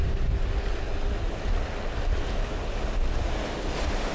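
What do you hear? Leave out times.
Ocean surf breaking and washing up the sand, with wind buffeting the microphone in a low rumble.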